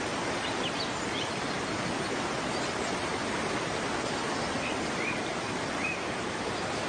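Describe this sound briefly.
Steady rush of water falling over rocks.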